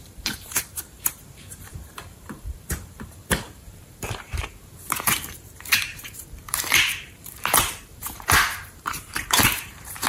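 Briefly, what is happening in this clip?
Glossy slime being squeezed, stretched and folded by hand: irregular sticky clicks and wet pops, some in quick clusters, with quieter stretches between.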